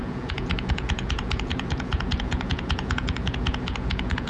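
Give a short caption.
Rakk Ilis mechanical keyboard with Outemu Red linear switches lubed with Vaseline, typed on fast and without pause: a dense, continuous stream of keystroke clacks.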